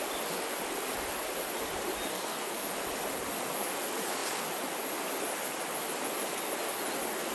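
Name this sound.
stream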